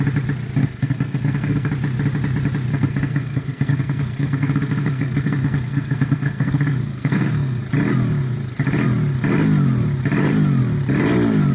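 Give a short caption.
Honda Supra's single-cylinder four-stroke engine, fitted with Honda Sonic 150 valves, running steadily on the stand.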